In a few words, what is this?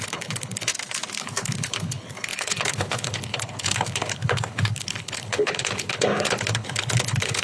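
rice pouring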